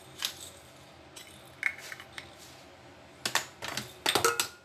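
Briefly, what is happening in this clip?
Light metallic clinks and taps of a seasoning shaker and a stainless steel mixing bowl as seasoning is sprinkled onto chopped vegetables.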